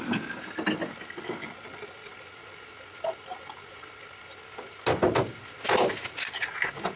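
Elderflower syrup pouring from a saucepan through a tea strainer into a glass bottle, with a pitch that rises as the bottle fills. About five seconds in come a few sharp clinks and knocks of glass and kitchenware being handled.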